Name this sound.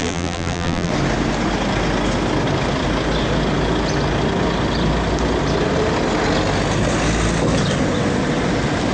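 bus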